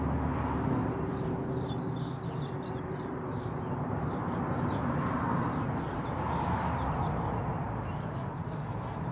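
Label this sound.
bird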